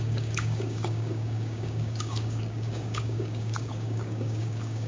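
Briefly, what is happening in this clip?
Close-miked eating of catfish curry and rice by hand: chewing with many short wet mouth clicks and smacks, over a steady low hum.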